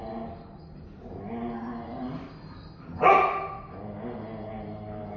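Dogs at play, whining and grumbling in short pitched bouts, with one sharp, loud bark about three seconds in.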